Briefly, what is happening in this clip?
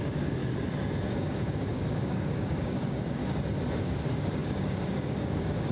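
Steady engine and cabin noise inside a passenger airliner taxiing on the ground, a constant low rumble under a hiss.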